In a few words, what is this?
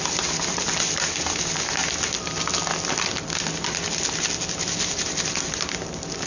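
plastic bag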